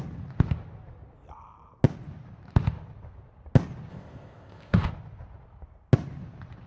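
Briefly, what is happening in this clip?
Aerial firework shells going off one after another.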